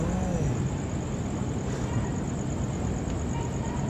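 Steady outdoor street noise of traffic, under a continuous high-pitched cricket trill. A faint distant voice rises and falls in the first half second.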